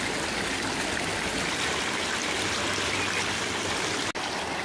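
Mountain stream rushing and splashing over rocks and a small rock ledge, a steady running-water sound. It cuts out for an instant about four seconds in.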